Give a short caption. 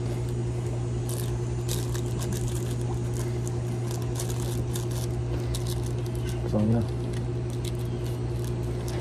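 Rolling paper being handled and folded between the fingers: light crinkles and ticks over a steady low hum.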